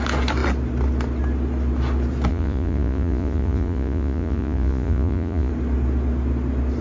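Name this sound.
paper wrapper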